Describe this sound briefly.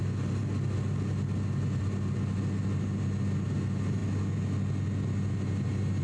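Steady deep drone of an ATR 42-600's Pratt & Whitney PW127 turboprop engine and propeller in flight, heard inside the cabin beside the spinning propeller.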